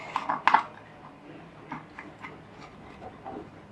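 Light plastic clicks and ticks as a bamboo skewer is worked through holes in a plastic bottle's neck. Two or three sharper clicks come in the first second, then fainter scattered ticks.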